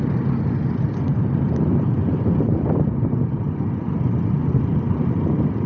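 Steady low rumble of a car driving at speed on a highway, a mix of engine, tyre and wind noise.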